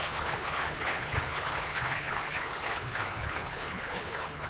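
A concert audience applauding, the clapping easing off slightly toward the end.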